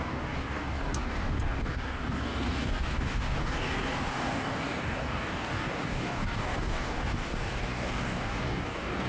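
Steady low engine drone and road noise heard from aboard a moving tourist train, with street traffic around it.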